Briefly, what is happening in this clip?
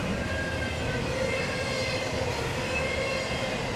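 Double-stack intermodal container cars rolling past close by: a steady rumble and clatter of steel wheels on the rails, with wavering high whines and squeals from the wheels.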